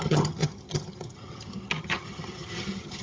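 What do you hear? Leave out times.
Large kitchen knife chopping through a raw rabbit onto a plastic cutting board: irregular sharp knocks, some in quick clusters, with quieter cutting and handling between.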